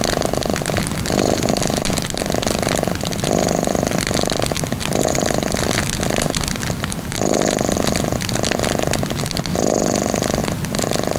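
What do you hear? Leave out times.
Domestic cat purring steadily.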